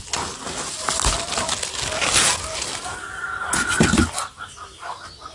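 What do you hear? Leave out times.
Chickens clucking in the background.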